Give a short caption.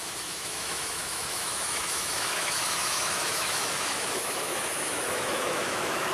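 Miniature-railway steam locomotive, an LNER A4 Pacific, running past with its train of passenger carriages. Wheels run on the rails in a steady noise that grows louder as the train approaches.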